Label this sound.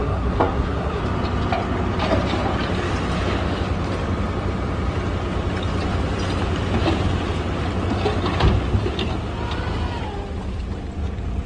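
dump truck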